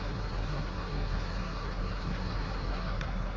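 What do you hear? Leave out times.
Cummins ISB 5.9-litre inline-six turbo diesel of a Ford F800 truck running steadily at idle.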